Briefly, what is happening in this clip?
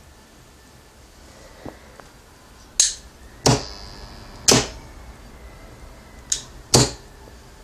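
Old electromagnetic contactor clacking shut and dropping out repeatedly as an inline cord switch is flicked on and off.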